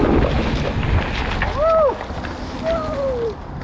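Wind buffeting a helmet-camera microphone and mountain bike tyres rolling over a leaf-covered dirt trail while riding downhill, a steady low rumble with a sharp click right at the end.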